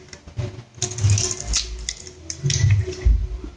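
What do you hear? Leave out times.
Hands handling banana leaves while wrapping parcels: irregular light clicks, taps and rustles.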